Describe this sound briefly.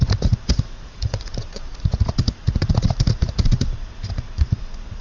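Typing on a computer keyboard: faint, quick key clicks in bursts with short pauses between them.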